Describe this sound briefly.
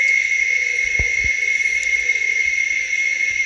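Insects droning at dusk in tropical forest.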